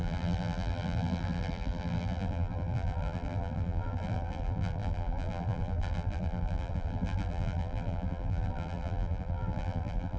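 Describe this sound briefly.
Diesel locomotive running at speed: a loud, steady rumble with rushing wind.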